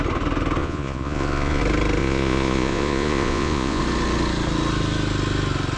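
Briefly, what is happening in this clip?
Motorcycle engine running steadily while riding off-road.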